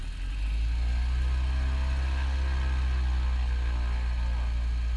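Piper PA-44 Seminole's four-cylinder Lycoming engine starting: uneven firing for about a second as it catches, then settling into a steady idle, heard from inside the cockpit.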